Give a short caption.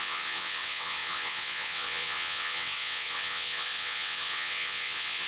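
Flour-dredged chicken thighs frying in hot canola oil in a frying pan.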